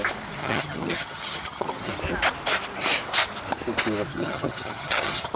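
Tennis balls struck by rackets during a doubles rally on a clay court: several sharp knocks at uneven intervals, with people's voices alongside.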